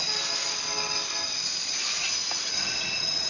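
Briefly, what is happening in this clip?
Alco RS8 diesel locomotive's Nathan AirChime air horn sounding four chorded blasts.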